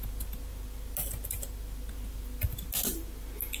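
Computer keyboard keystrokes, a few separate key presses spread unevenly, the loudest about three seconds in, over a faint steady low hum.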